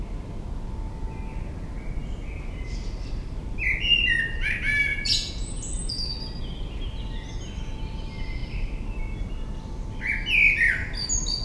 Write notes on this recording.
amsel, blackbird, vogelweide, waltherpark, st. Nikolaus, mariahilf, innsbruck, stadtpotentiale 2017, bird lab, mapping waltherpark realities, kulturverein vogelweide